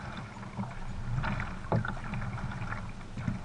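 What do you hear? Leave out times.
Sprint kayaks under way: paddle blades splash into the water stroke after stroke, over a steady rush of water along the hulls.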